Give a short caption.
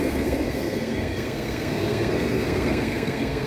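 Norfolk Southern freight train passing close by.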